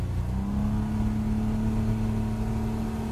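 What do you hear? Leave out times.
A 200 hp outboard motor drives the boat at speed.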